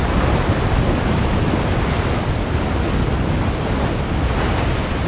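Steady roar of a waterfall and its churning white water, a constant rushing hiss.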